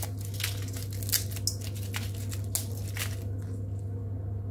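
Dried Kashmiri chilies crackling and tearing as they are broken apart by hand: a quick run of brittle crackles that dies away after about three seconds. A steady low hum runs beneath.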